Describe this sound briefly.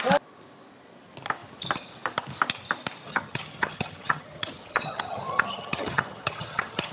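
Table tennis rally.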